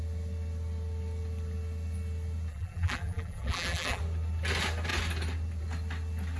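Hitachi ZX48U mini excavator's diesel engine running steadily under work, with a few short scrapes and knocks from about halfway through as the bucket digs and dumps soil.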